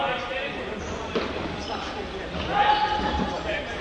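Indistinct voices of players talking and calling out, echoing in a large sports hall, with a sharp knock on the hard floor about one and a half seconds in.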